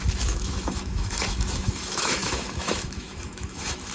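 Clear plastic bag and paper instruction leaflet crinkling and rustling as the leaflet is pulled out of the bag. The rustles come irregularly, with one louder crackle a little past two seconds in.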